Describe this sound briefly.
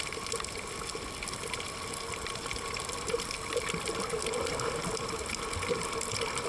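Underwater sound recorded from a camera under the sea: a steady rush of water with scattered sharp clicks.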